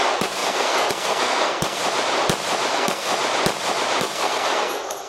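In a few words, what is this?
pistol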